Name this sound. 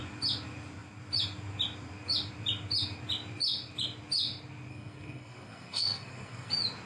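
sunbird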